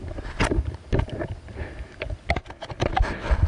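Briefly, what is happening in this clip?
Water heard from under the surface: scattered knocks and clicks.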